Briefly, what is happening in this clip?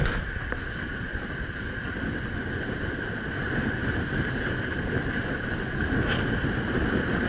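Steady rushing and scraping of a snowboard sliding over packed snow, mixed with wind over an action camera's microphone.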